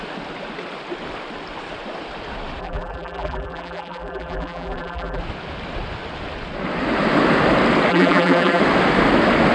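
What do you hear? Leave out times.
Rushing water of the upper River Barle, a shallow moorland river, running fast over stony riffles.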